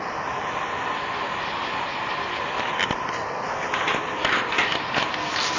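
Steady hiss of background noise, with a few faint clicks in the second half.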